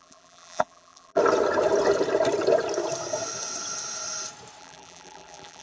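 Scuba diver's exhalation through the regulator underwater: a sudden rush of bubbles about a second in that fades away over about three seconds.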